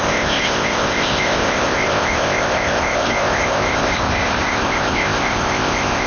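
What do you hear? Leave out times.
Insects chirping in the grass.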